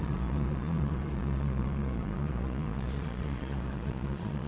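NJ Transit double-deck commuter train moving slowly past along the platform, with a steady low engine hum and rumble that eases slightly near the end.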